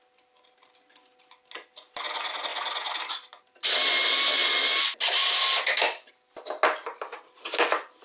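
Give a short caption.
Cordless drill/driver running in several short bursts with a steady motor whine, driving screws into a plywood frame. A few brief faint sounds come between the bursts.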